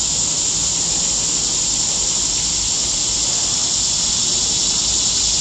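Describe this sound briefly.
Steady, high-pitched insect chorus that runs on unbroken.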